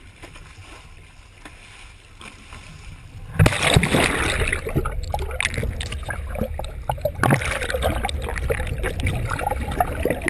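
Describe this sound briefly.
Water sloshing and gurgling around a camera held just below the sea surface, with scattered knocks and splashes.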